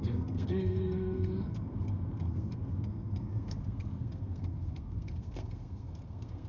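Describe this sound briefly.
Car cabin noise from the driver's seat: engine and tyre rumble as the car slows and turns off the road onto a petrol station forecourt.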